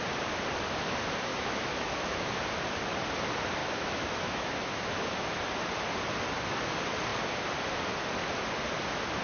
Gesäuse Str., Admont, Österreich - Tor zum Gesäuse
At the entrance to the valley called "Gesäuse" (which denotes a constant, roaring noise) the water of the of the river Enns falls down a steep slope emmitting a roaring noise which ist the origin of the place's name
Steiermark, Österreich